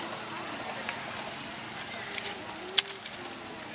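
Outdoor ambience with distant voices and several low rising-and-falling calls, over a steady low hum. A single sharp click about three seconds in is the loudest sound.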